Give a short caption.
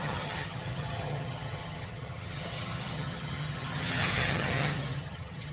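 Demolition derby cars' engines revving up and down over a steady low rumble, with occasional sudden bangs as the cars ram each other.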